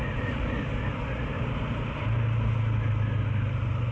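Motorcycle engine running under way, a steady low drone that gets louder about two seconds in.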